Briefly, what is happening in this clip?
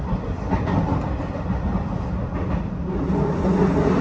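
Hanshin Railway electric train running on the rails, heard from inside the car: a steady rumble with rail noise.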